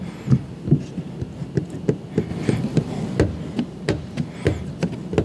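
Squeegee and hands working window tint film against a truck's rear glass: a string of light, irregular taps and knocks, about one or two a second, with a sharper knock about three seconds in.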